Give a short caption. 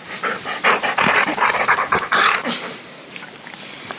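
Dog panting and huffing during rough play.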